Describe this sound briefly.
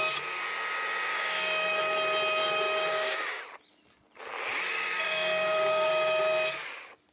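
Small gas chainsaw running at high revs while cutting into a wooden board to define carved letters.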